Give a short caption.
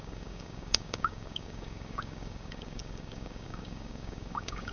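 Water being poured into a handmade natural-material water filter and dripping out of it in scattered single drops.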